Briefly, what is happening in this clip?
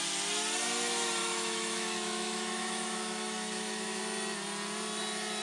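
DJI Mavic Mini quadcopter's motors and propellers whining as it comes in to land.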